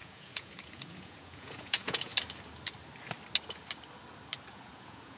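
A scatter of sharp, light clicks and taps, about a dozen, clustered between a half and four and a half seconds in and busiest around the middle, over faint outdoor background.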